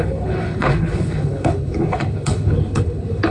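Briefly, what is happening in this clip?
Scattered light clicks and taps of a kitchen knife against a small plastic chopper bowl as paneer and curd are pushed around inside it.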